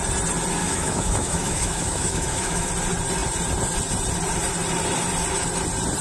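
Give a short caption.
Turboprop engine of a single-engine firefighting air tanker running steadily at ground idle during hot refuelling, a constant hum with a high steady turbine whine.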